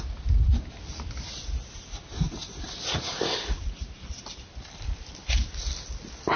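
Mostly quiet, with faint rubbing and low thumps; about six seconds in, a Brown Swiss cow blows out one breathy exhale of about a second.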